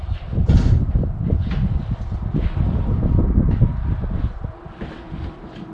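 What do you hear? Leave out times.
Wind buffeting the microphone in gusts, with scattered knocks and rustling.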